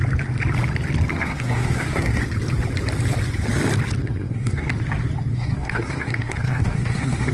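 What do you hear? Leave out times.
A steady low hum with wind noise on the microphone, broken by a few short knocks.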